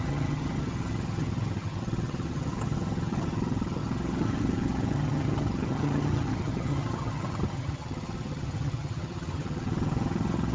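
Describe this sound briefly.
ATV engine running under way on a trail.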